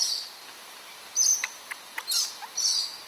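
Women laughing hard in broken bursts of high, squeaky giggling, with a fuller burst of laughter near the end.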